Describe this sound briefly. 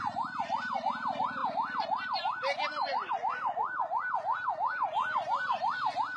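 Fast yelping emergency siren.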